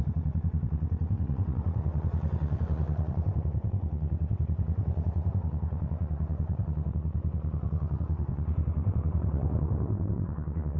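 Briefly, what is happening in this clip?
Motorcycle engine heard from the rider's seat.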